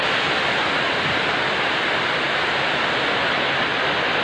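Heavy rain pouring down steadily, a loud even hiss.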